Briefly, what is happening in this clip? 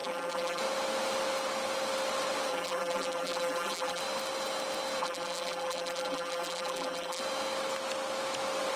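Primeweld TIG 225X TIG welding steel: a steady hiss with a constant tone running through it, dipping slightly in level a couple of times.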